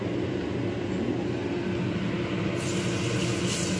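Spice paste of ground garlic, candlenut and salt starting to sizzle in hot oil about three seconds in, a hiss that grows stronger toward the end, over a steady low hum with a few held tones.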